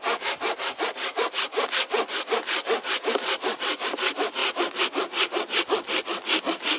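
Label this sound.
hand saw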